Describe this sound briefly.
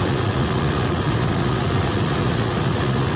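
Marine diesel engine running at a steady speed: a constant low drone with a steady hum above it, unchanging throughout.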